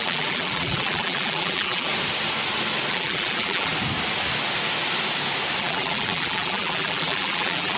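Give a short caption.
Cockpit noise of a single-engine light aircraft on final approach: the engine and propeller running steadily under a dense, even rushing noise, with a few dull low bumps now and then.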